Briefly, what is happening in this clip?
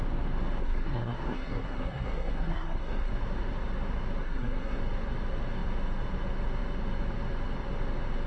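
Steady low rumble of a car's engine and running noise in slow traffic, heard from a dashcam inside the car.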